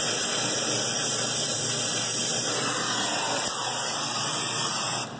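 Brazing torch flame hissing steadily on a copper joint at the filter drier, then shut off about four and a half seconds in.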